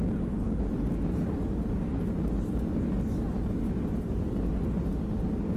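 Cabin noise of a Boeing 737-800 on its landing rollout, heard from a seat over the wing: a loud, steady, low roar of the engines and wheels on the runway as the jet slows with its ground spoilers raised.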